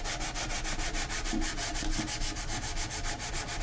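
Fine-grit sandpaper rubbed by hand over a painted surface, a faint, steady scratching of quick, even back-and-forth strokes. It is a light sanding to remove oily residue that makes retarder medium clump and go on unevenly.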